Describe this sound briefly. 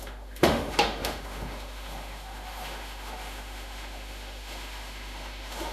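Water running steadily from a kitchen tap into a stainless steel sink while vegetables are rinsed under it in a plastic basket.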